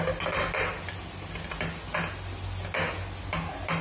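A gloved hand rubbing and loosening damp couscous grains in a stainless steel pot, breaking up lumps so the grains stay separate. It gives irregular light clicks and ticks, a cluster of them near the start and then single ones every half second to second, over a low steady hum.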